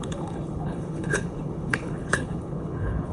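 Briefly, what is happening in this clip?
A plastic fork clicking against a plate while cutting a piece of sausage.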